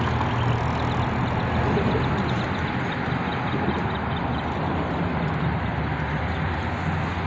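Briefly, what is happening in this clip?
A motor vehicle's engine running, heard as a low steady hum over outdoor traffic noise.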